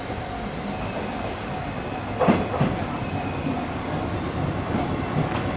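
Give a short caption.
A red JR West 415-series 800 electric train pulls out and runs close past, its motors whining upward in pitch as it gathers speed and its wheels clattering over the rail joints.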